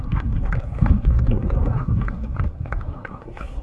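Live sound from a football pitch: players' voices shouting and calling to each other, with many short sharp knocks over a steady low rumble.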